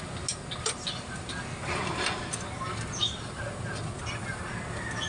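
Sharp metallic clicks and taps of a hand tool working the A/C compressor's belt adjuster: two loud clicks about half a second and half a second in, then lighter, scattered ticks.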